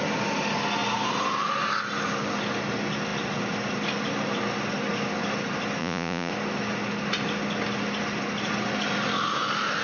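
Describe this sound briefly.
Metal spinning lathe running with a steady hum while a hand-levered roller tool presses on the rotating sheet-metal disc.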